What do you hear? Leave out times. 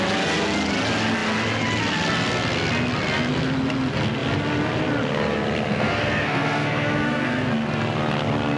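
Stampeding cattle: a continuous rumble of hooves, with cattle bellowing over it in one short rising-and-falling call after another.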